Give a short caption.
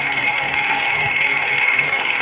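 100W JPT MOPA fiber laser marking machine engraving aluminum: a loud, dense high-pitched buzz of very fast crackling pulses with a steady whine.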